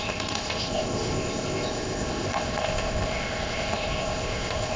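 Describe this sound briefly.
Honeybees buzzing in a steady hum that fades in and out, with small birds chirping throughout.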